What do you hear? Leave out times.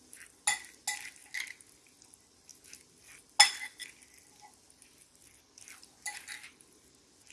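Metal fork and spoon clinking and scraping against a ceramic bowl while tossing white beans in dressing: irregular sharp clinks with brief ringing.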